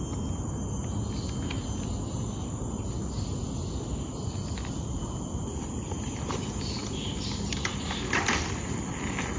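Steady outdoor background of low rumble and a thin high insect drone, with a few faint handling clicks. About eight and a half seconds in, a short sharp clatter from the mountain bike as it is picked up and mounted.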